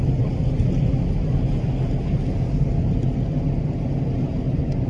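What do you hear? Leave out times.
Large container ship passing close while under way, its machinery giving a steady low rumble over a soft hiss of water.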